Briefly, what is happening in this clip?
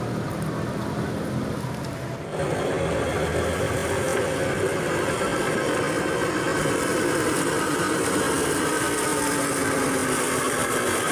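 Handmade 1:7-scale RC Fuso Canter truck driving over dry fallen leaves: its drive motor and gears whine with a slowly shifting pitch while the leaves crackle under the wheels.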